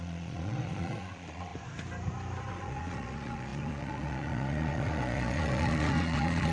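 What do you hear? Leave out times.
Motorcycle engine running steadily under way, with wind and road noise.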